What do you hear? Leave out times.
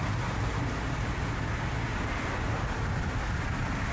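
Steady road traffic on a wet multi-lane road: engines rumbling with tyres hissing on the wet pavement as cars pass.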